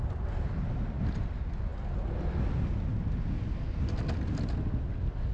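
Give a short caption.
Wind buffeting a helmet-mounted action camera's microphone while cycling, a steady loud low rumble.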